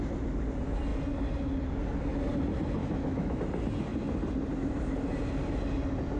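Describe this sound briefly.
Autorack freight cars rolling past at speed: a loud, steady rumble and clatter of steel wheels on the rails, with a steady hum over it.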